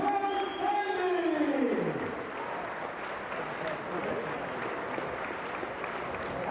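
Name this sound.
crowd applause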